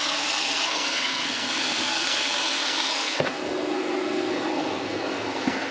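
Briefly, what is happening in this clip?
Kitchen faucet running hard onto a rag being rinsed in a stainless steel sink.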